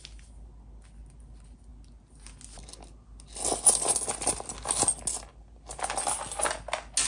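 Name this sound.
coins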